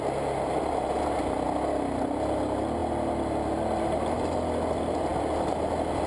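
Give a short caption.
Single-cylinder motorcycle engine running steadily while riding a rough dirt track, mixed with constant wind and road noise.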